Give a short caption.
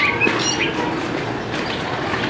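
Small birds chirping.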